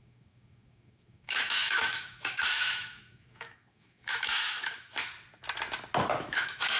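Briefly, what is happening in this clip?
Unboxing handling noise: a string of sharp rustling and scraping bursts and knocks as a pump shotgun is handled in and out of its cardboard box.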